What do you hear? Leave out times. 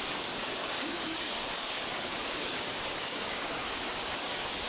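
Steady, even din of a packed street crowd, with no single voice standing out.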